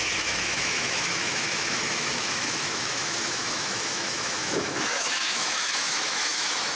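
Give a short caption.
Water spraying hard from a hose nozzle onto a car's rear glass and body.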